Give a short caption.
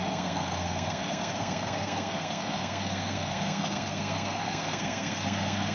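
Kubota DC70 Plus rice combine harvester running steadily under load while cutting and threshing, its diesel engine giving a constant low hum over the clatter of the machinery.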